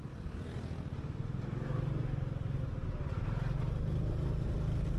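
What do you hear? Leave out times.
Scooter engine running steadily while riding through city traffic, with other vehicles passing close by.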